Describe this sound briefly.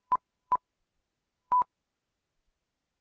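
Ten short beeps, all of one pitch and spaced irregularly, the last a little longer: key-entry beeps as a frequency is keyed in digit by digit on the remote-controlled Icom radio, the longer final beep closing the entry.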